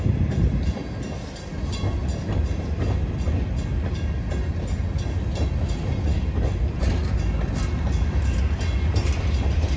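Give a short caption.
Freight train of hopper cars rolling past close by: a steady low rumble of steel wheels on rail, with the wheels clicking over rail joints throughout.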